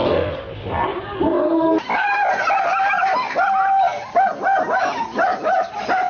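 A dog yelping, then settling about one and a half seconds in into a fast run of high, even-pitched barks, about three a second.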